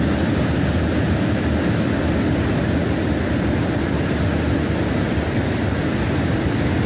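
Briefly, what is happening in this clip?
Steady low roar of big ocean surf breaking over rocks, with no single crash standing out.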